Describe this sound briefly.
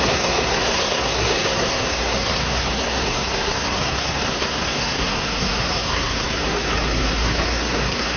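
Toyota ist (NCP60) four-cylinder VVT-i petrol engine idling steadily, heard close up in the open engine bay.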